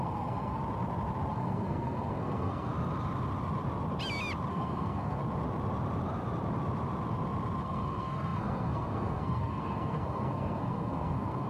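Loud wind howling steadily, its whistling pitch wavering slowly up and down. Two brief high-pitched bald eagle calls cut through it, one about four and a half seconds in and one near the end.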